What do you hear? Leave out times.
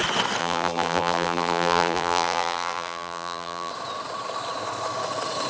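A small-scale live-steam garden railway train running past on the track, wheels clattering and squealing.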